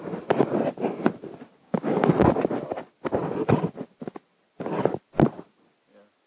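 Bursts of rubbing and scraping handling noise with scattered clicks, then a sharp knock a little over four and a half seconds in.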